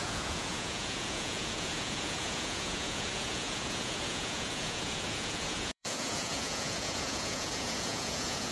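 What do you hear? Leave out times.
Waterfall cascading down a rocky mountainside: a steady rush of falling water.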